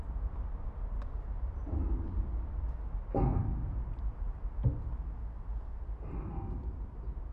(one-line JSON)
{"title": "Vilnius, Lithuania, abandoned factory", "date": "2018-09-27 12:50:00", "description": "4 tracks at the abandoned factory: contact mics and omni", "latitude": "54.71", "longitude": "25.27", "altitude": "116", "timezone": "GMT+1"}